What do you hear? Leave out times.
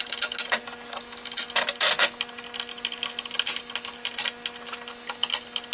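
Hand screwdriver driving binding screws into a wooden ski: scattered sharp clicks and knocks of the tool and binding, bunched in two spells, over a steady low hum.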